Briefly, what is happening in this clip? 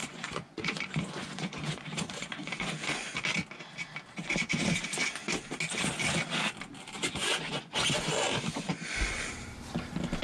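Handling noise from a ceiling light fixture being fitted: irregular scraping, rustling and light knocks as the wires are tucked into the ceiling opening and the fixture is pressed up against the ceiling.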